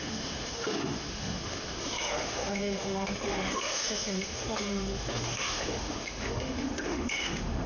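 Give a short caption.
Spinach and beef curry sizzling in a metal pot as it is stirred with a metal spoon.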